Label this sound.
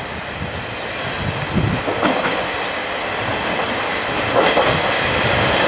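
diesel train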